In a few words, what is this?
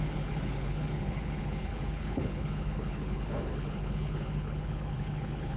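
bus engine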